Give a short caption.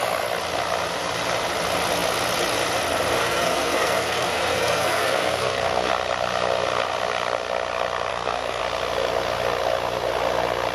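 Propeller engines of a Zeppelin NT airship running steadily as it lifts off and passes low overhead.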